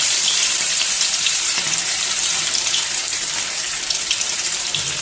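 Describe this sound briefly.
Cabbage and potato pakodas deep-frying in hot oil in an iron kadhai: a steady, high sizzle.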